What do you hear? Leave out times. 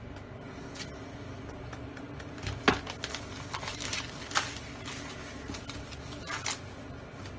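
Plastic cling wrap crinkling and tearing as it is peeled off a foam meat tray, with scattered taps and clicks of the tray being handled.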